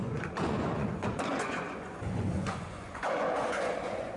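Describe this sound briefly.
Skateboard wheels rolling on concrete, broken by repeated sharp clacks and thuds of the board striking the ground on trick attempts and landings.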